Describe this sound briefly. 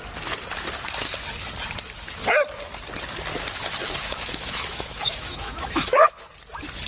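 Several dogs barking and yipping in play while they run and splash through shallow floodwater.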